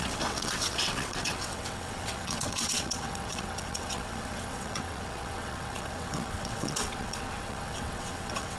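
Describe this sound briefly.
Scattered clicks, knocks and rattles of hands handling a plastic switch box, loose wires and a screwdriver on a wooden desk, over a steady low hum.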